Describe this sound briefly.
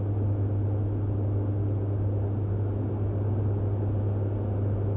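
Steady in-flight drone of the Diamond DA42 NG's two turbo-diesel engines and propellers at cruise, heard inside the cockpit as a strong low hum under a broad, even rush of noise.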